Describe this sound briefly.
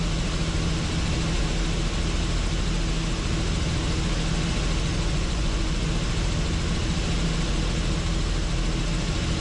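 Helicopter in level flight: the engine and rotor give a steady, unchanging drone, a low hum under a broad rushing noise.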